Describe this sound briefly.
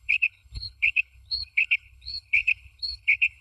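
Female quail calling.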